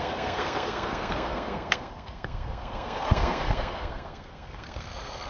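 Small waves washing on a stony shore, with wind buffeting the microphone in low rumbles around three seconds in. A single sharp click comes about one and a half seconds in.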